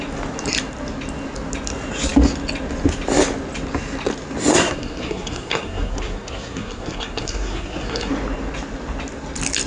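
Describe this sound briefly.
Close-up mouth sounds of eating: chewing and biting on a half-boiled egg and spicy instant noodles, with scattered sharp clicks of chopsticks against a ceramic plate.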